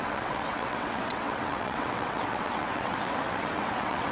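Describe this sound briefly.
Slovenian Railways class 715 diesel multiple unit running as it creeps slowly through the yard, heard as a steady, even rumble.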